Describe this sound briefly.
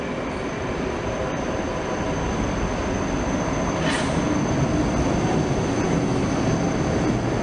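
Berlin BVG articulated trams passing close: a steady rumble of wheels on rail.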